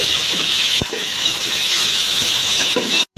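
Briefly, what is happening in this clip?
Chicken pieces sizzling in hot oil in a metal pot as they are stirred with a metal ladle to brown them, with a few sharp clinks of the ladle against the pot.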